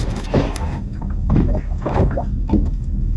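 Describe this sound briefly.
Water slapping and lapping against the hull of a small fishing boat in irregular splashes, over a steady low wind rumble on the microphone.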